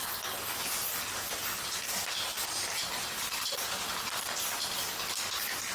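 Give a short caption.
Puppies scrabbling and tugging at a rubber-backed floor mat: irregular light scratches, clicks and rustles of claws and mat.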